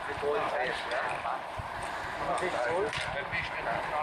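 Indistinct chatter of several men's voices, with no clear words, and a brief sharp click about three seconds in.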